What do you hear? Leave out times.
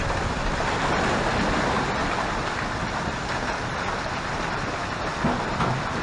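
Loose rock and rubble sliding and tumbling down a rock pile as an excavator bucket breaks into it, a dense rattling rush that slowly fades.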